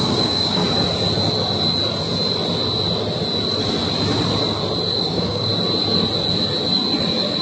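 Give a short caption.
Core-filled puff snack production line running: a steady high-pitched whine over a dense mechanical hum of conveyors and machines.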